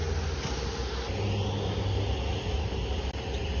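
Steady low rumble with a faint hiss underneath: outdoor background noise, engine- or traffic-like, with no distinct event in it.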